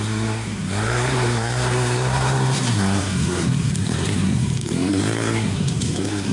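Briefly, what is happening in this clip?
Pit bike engine revving up and down over and over as it is ridden, its pitch rising and falling with the throttle.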